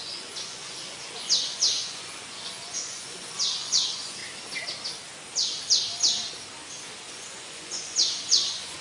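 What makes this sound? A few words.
chirping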